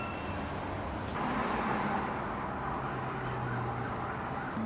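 Steady road traffic noise with a low engine hum that steps up in pitch near the end.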